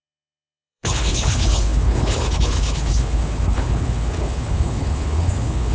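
Dead silence for about a second, then faint room noise: a low steady hum with light rustling and small clicks from a signer's hands and clothing moving.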